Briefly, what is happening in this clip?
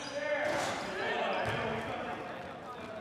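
Basketball game sounds in a large gym: a ball bouncing on the hardwood floor with players' voices and shouts carrying around the hall throughout.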